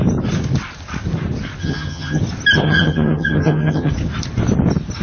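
Search spaniel sniffing and panting in quick irregular puffs as it works along the ground, with a few short high squeaks about two and a half seconds in.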